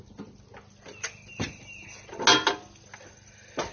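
An old tackle box being handled and opened: a few latch clicks and a short squeak, then a loud clack about two and a half seconds in, and a last knock near the end.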